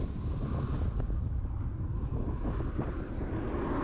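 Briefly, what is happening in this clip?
Strong wind buffeting the microphone: a loud, steady low rumble and rush.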